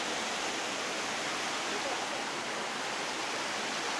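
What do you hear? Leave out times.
Mountain stream of the Dzhur-Dzhur waterfall tumbling over rock cascades into a pool: a steady, even rush of falling water.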